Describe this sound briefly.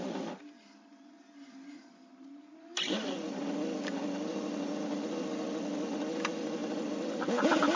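Triumph TR6 fuel-injected straight-six being started after reassembly: two short bursts of cranking.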